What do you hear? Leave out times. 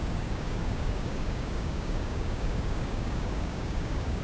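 Brown noise: a steady, unchanging deep rushing hiss, strongest in the bass and fading toward the treble.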